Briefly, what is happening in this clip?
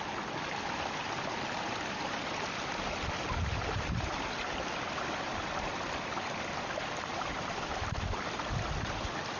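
Small mountain stream running over stones.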